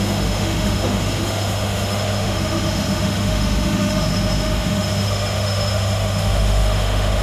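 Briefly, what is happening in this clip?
Gorenje WA65205 front-loading washing machine in its final spin with a king-size duvet, on an 800 rpm programme: a steady motor and drum hum with a faint high whine that comes and goes.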